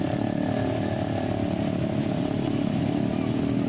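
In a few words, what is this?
motorcycle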